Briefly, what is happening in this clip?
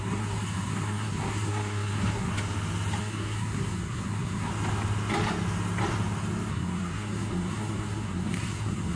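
Hydraulic excavator's diesel engine running steadily as it tears into a wooden barn, with several cracks and crashes of breaking timber.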